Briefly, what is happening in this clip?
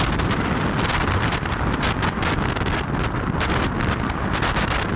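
Wind buffeting the microphone: a loud, steady rumble with rapid crackling flutter and no clear machine tone.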